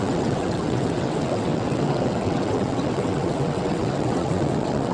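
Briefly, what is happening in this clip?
Shallow, rocky river rushing over stones in a steady, even rush of water.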